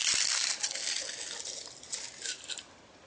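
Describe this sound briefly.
Dried tea herbs, flowers and leaves handled and dropped into a glass teapot: a run of short, dry crinkling rustles.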